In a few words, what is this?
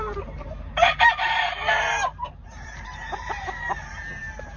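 rooster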